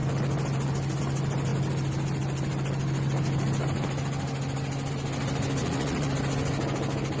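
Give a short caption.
Light helicopter in flight heard from inside the cabin: the engine and rotor run with a steady low hum over a constant roar of wind and machinery.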